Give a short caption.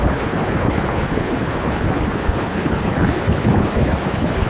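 Wind on the microphone: a steady rushing noise with an uneven low buffeting.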